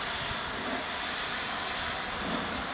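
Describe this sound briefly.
Hot-water pressure washer spray blasting grime off the siding of a modular building.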